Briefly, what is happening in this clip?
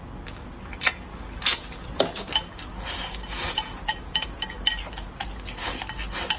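Wooden chopsticks clicking and scraping against a bowl in many quick, irregular taps as the last grains of rice are gathered up and eaten.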